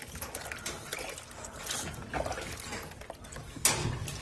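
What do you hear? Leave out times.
Water splashing and trickling in a plastic tub of soapy water as a small dog is washed and rinsed with a grooming sprayer, with a few sharp knocks now and then.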